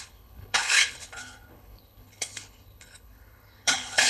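Metal spatula scraping and clinking against the bottom of a metal pot as fried thalipeeth are slid up and lifted out, in a few short scrapes with pauses between, the loudest near the end.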